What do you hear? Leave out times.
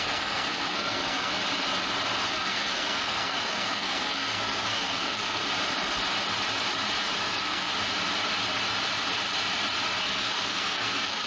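Steam locomotive venting steam.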